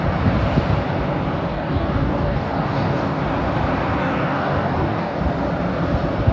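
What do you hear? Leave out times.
Airbus jet airliner's engines running with a steady rush during pushback by a tug.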